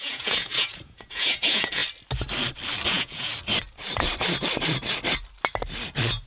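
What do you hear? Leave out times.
Hand saw cutting through firewood on a sawhorse: fast back-and-forth rasping strokes in runs, with several brief pauses.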